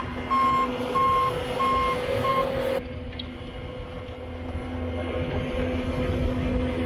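Bobcat skid-steer loader's backup alarm beeping five times, about one and a half beeps a second, over its steadily running engine. The beeping stops about two seconds in while the engine keeps running.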